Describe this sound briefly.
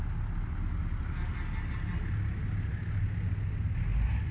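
A procession of modern diesel tractors, John Deere and New Holland, driving past close by, their engines running steadily. Horns toot several times along the way.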